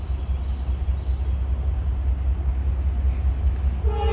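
Low, steady rumble from an approaching train, then about four seconds in the locomotive's air horn starts blowing, several tones sounding together as one loud held chord.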